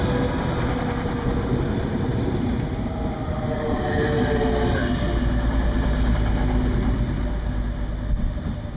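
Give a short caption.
ICE TD diesel multiple unit pulling into a station and passing close by at low speed.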